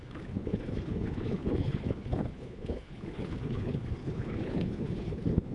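Wind noise on the microphone and a low rumble from a mountain bike rolling over a dirt double-track, with frequent short knocks as it jolts over bumps.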